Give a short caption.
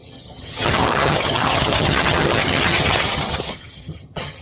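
Handling noise.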